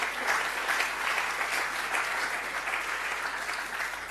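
Audience applauding, a dense patter of many hands clapping that tails off near the end.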